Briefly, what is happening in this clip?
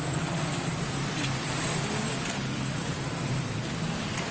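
Waves washing and breaking, with wind on the microphone, around a small electric RC speedboat running through the surf.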